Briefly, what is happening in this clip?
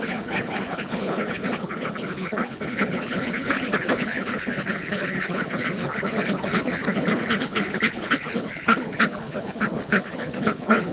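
A flock of domestic ducks quacking and chattering without a break, many birds calling over one another. The crackle of dry leaves being stirred runs under the calls as the ducks forage through the leaf bedding.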